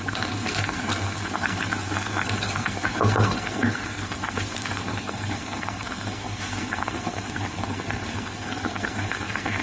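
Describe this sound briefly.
Pot of Korean ramen soup boiling, a steady bubbling with many small pops, over a low steady hum.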